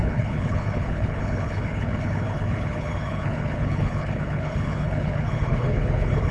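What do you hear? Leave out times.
Dump truck reversing slowly, its diesel engine running steadily under a reversing alarm that beeps over and over at an even pace.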